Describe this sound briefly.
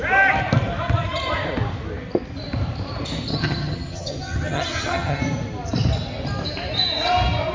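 Basketball game sounds in a large gym: a ball dribbling on the hardwood floor among indistinct calls and shouts from players and spectators.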